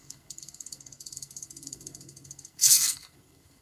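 Hobby servos folding a 3D-printed shoulder-mounted arm down to rest. A faint, fine-grained gear-motor buzz runs for about two and a half seconds, then a short loud burst of hiss-like noise comes near the end.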